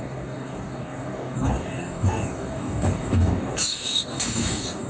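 Blow molding machine running with a steady hum. A few dull knocks come about one and a half to three seconds in, then two short, sharp hisses of air about three and a half and four seconds in.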